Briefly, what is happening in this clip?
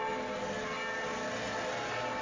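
Several church bells swinging full circle and ringing together in a continuous, dense peal. The bells are swung by wheel-and-belt drives.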